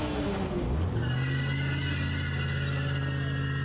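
Car engine revs up about half a second in and is held at steady high revs for about four seconds, with a high squeal over it, typical of a burnout.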